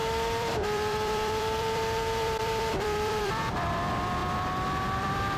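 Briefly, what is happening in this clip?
Kawasaki Ninja H2's supercharged inline-four under full-throttle acceleration, rising steadily in pitch through each gear and dropping sharply at each quick upshift, over heavy wind rush. Several separate pulls are spliced together.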